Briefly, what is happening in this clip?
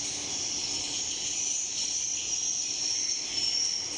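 Swiftlets chirping and twittering: a dense, high-pitched chatter with short repeated chirps standing out.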